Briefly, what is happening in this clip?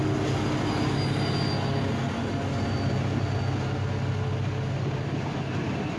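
SU42 diesel locomotive hauling passenger carriages past at speed: a steady low engine drone grows louder as it approaches.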